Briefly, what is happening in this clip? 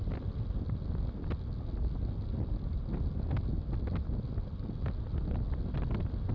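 Wind buffeting the microphone of a racing bicycle's handlebar camera at about 40 to 45 km/h, over tyre noise on a rough chip-seal road. Frequent small knocks and rattles from bumps run through it.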